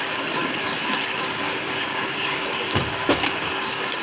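Fine-mesh metal sieve shaken and tapped by hand, gram flour (besan) sifting through it with a steady light rattle, and a few sharp taps about three seconds in and once more near the end.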